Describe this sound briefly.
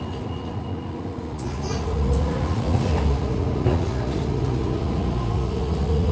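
Irisbus Citelis 12 natural-gas (GNV) city bus heard from inside: the engine idles steadily while the bus stands.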